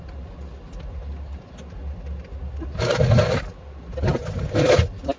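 Two short bursts of scraping and clatter, about two and a half and four and a half seconds in, as parts at a small ATV's front wheel are handled, over a low steady hum.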